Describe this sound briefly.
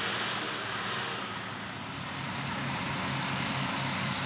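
Cat 637 twin-engine scraper's diesel engines working hard under load while loading in the cut, a loud, steady, deep engine note.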